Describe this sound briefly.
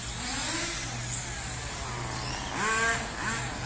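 Electric motors of 1/12-scale RC pan cars whining as they race around the track.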